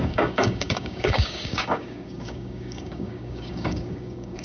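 Blue slime squeezed and kneaded by hand, giving a quick run of sticky pops and clicks as air pockets burst, mostly in the first two seconds, with one more faint click near the end.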